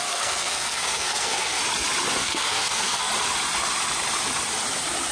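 Spring water pouring steadily from a pipe spout on a stone tank and splashing onto a person washing under it and onto the stone floor below, a continuous rushing splash.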